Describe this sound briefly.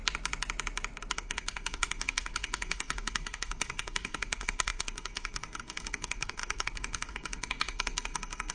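Rapid, continuous typing on a mechanical keyboard fitted with lubed linear switches. Lubed Akko CS Rose Red switches are heard first.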